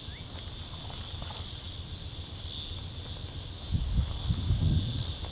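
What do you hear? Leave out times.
A steady high-pitched chorus of insects in summer grass.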